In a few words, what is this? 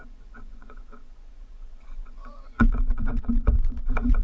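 kayak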